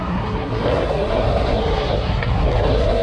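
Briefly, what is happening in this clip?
Stunt scooter wheels rolling on rough tarmac.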